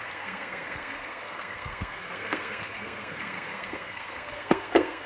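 Potatoes and sliced onions frying in hot oil in a pan, a steady sizzle, with two sharp clicks near the end.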